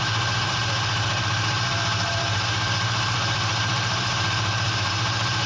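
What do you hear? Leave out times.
John Deere loader tractor's engine running steadily, heard from on the tractor as it moves through snow.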